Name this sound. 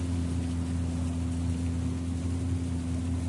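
boat engine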